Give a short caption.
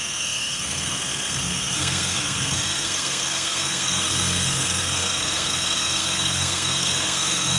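Cordless Ryobi 18-volt drill with a masonry bit boring into a concrete lintel in plain drill mode, not hammer; the bit is going right in. After a brief blip it runs continuously with a steady high motor whine.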